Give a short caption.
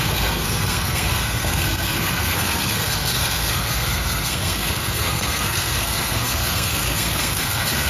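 Spinning firework wheel hissing and rushing steadily as it throws off sparks, with a few faint sharp cracks.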